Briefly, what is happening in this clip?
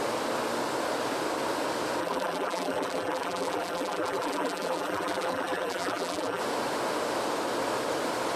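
Steady rushing noise with a faint even hum from a Taiwan High Speed Rail 700T train standing at the platform, its equipment running as it waits to depart.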